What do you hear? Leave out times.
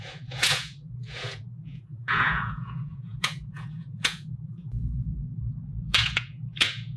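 Small magnetic balls clicking sharply as they snap together, one by one and in quick runs, with longer rattling swishes as clusters of balls are shifted and rolled against each other. A low steady hum runs underneath.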